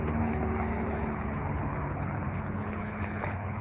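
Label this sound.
car engine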